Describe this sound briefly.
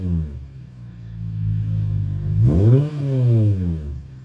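Acura sedan's engine through a Skunk2 exhaust with its silencers removed. The revs drop back to idle from a throttle blip.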